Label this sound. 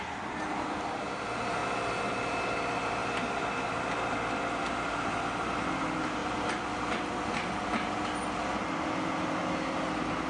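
excavator engine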